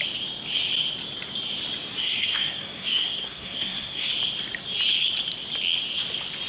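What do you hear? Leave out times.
Rainforest insect chorus, a steady high-pitched buzz.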